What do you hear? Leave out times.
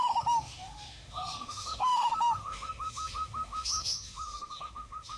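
Zebra dove (perkutut) cooing over and over in short phrases, each ending in a rapid run of staccato notes, with another small bird chirping higher in between.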